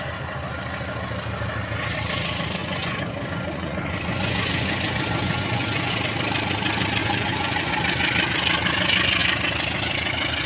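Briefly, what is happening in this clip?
Diesel-electric locomotive pulling a passenger train, coming slowly closer and passing near by with its engine running at a low rumble.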